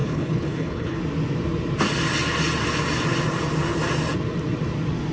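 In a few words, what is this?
airbrush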